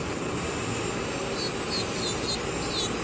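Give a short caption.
Electric nail drill (e-file) grinding off old gel nail polish.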